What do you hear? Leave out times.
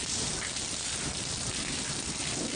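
Heavy rain falling steadily in a thunderstorm, with several low rumbles of thunder swelling and fading.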